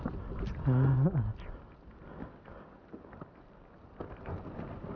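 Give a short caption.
Mountain bike riding down a wet, muddy trail: tyres on slick mud and the bike knocking and rattling over the ground, with wind buffeting the camera microphone.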